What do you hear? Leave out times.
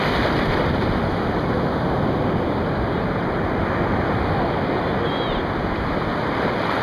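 Ocean surf breaking and washing through the shallows: a continuous rush of water that swells and eases as waves come in, with some wind buffeting the microphone.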